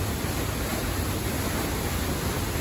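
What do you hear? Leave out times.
A large waterfall heard up close: a loud, steady rush of falling water and spray.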